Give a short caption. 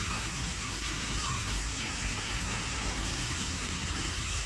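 Steady rain falling, an even hiss of many drops.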